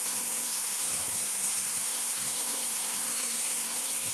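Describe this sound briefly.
CNC spindle running with a small end mill cutting a metal plate: a steady machine hum with a constant tone, under a loud, even hiss from the air nozzles blowing on the cutter.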